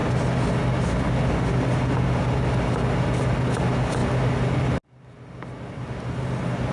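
Steady, low machine hum, like a kitchen ventilation fan or air conditioner, with a few faint taps of a knife on a plastic cutting board as carrots are cut. About four and a half seconds in, the sound cuts out abruptly and then slowly fades back up.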